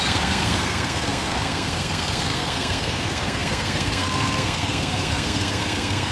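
Street traffic: vehicle engines running and idling with a steady low hum under a continuous hiss.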